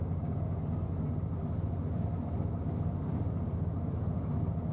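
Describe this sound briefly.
Strong wind of about 16 m/s buffeting the microphone over a rough sea, a steady heavy low rumble.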